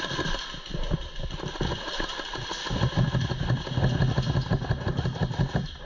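Airsoft electric guns firing on full auto, a rapid clattering buzz of many shots per second that grows heavier from about halfway through.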